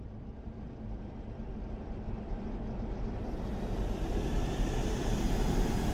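Low rumbling noise that swells steadily louder throughout, a rising horror-film tension drone.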